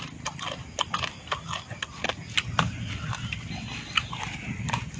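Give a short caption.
Close-up sound of a person eating by hand: biting and chewing crunchy food.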